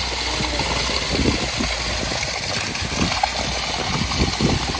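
Concrete pump running steadily with a low engine hum, pushing concrete through its delivery hose during a footing pour, with a few brief louder thuds.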